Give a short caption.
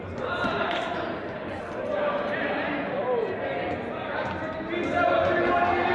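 Rubber dodgeballs bouncing and being set down on a hardwood gym floor, echoing in a large hall.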